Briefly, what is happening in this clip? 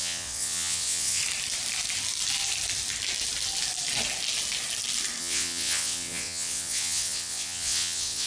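Garden hose jet spraying and splashing steadily onto stone paving, a continuous high hiss.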